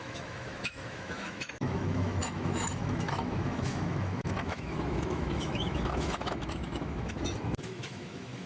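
Metalworking workshop noise: machinery running with a steady rumble, broken by several sharp metal clanks and knocks.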